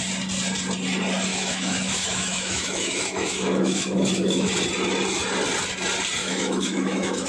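Areca nut husking machine driven by an 8 hp diesel engine, running steadily under load: a constant hum with a continuous dense scraping noise of dried areca nuts being husked inside the drum.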